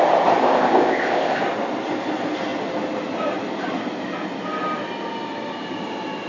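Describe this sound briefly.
Running noise recorded aboard a JR Kyushu 305 series electric motor car: steady, loud rolling and motor noise for most of the time.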